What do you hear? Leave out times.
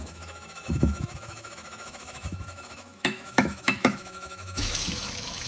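Tap water running into a stainless steel sink while a copper pan is scrubbed with a copper scouring pad, with short scrapes and knocks of the pan.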